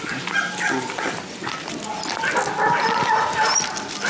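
A dog whining in a wavering, high-pitched whimper, louder from about two seconds in.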